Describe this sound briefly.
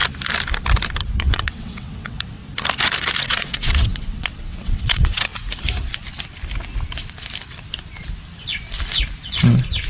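Scattered clicks, taps and rustles of hands spooning spice powders out of small plastic containers onto a steel plate, over a low, uneven rumble.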